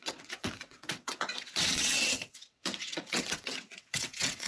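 Work starting on a rotted wood wall panel: a run of sharp knocks and clicks, with one loud, noisy burst lasting about half a second about two seconds in.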